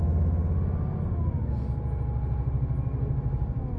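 Scania K320IB bus engine and drivetrain heard from inside the moving bus: a steady low rumble with a whine that drops in pitch about a second in and again near the end.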